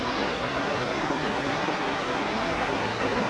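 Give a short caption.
Steady rushing of a white-water mountain river running over rocks.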